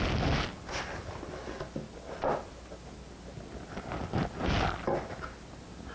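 Wooden thunks and knocks as the pieces of a slotted wooden clamp rack are handled and set down on a workbench: a handful of separate sharp knocks spread across several seconds, with quiet between them.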